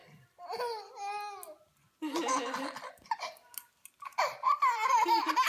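A baby laughing in bursts of giggles and belly laughs, louder and more continuous near the end.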